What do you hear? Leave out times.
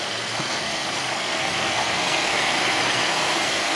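A Pacer diesel railbus comes past the platform, its wheel and track noise building to a peak.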